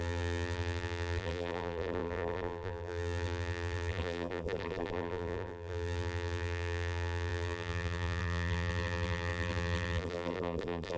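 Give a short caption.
BMW G80 M3's S58 twin-turbo straight-six idling while stationary and blipped to about ten short revs, through a DCE Parts titanium equal-length resonated midpipe with catless downpipes.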